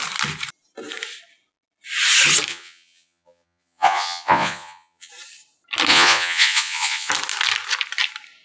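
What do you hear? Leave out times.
Plastic Ziploc bag crinkling and rustling in irregular bursts as craquelin cookie dough is pressed and smoothed flat inside it by hand, with a few sharp knocks in between.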